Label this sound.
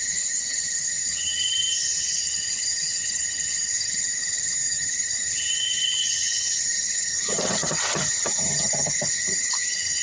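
insects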